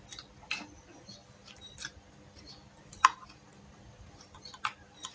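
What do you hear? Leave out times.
Scattered small clicks and taps from handling makeup items and a hand mirror.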